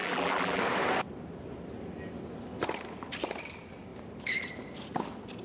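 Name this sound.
tennis rally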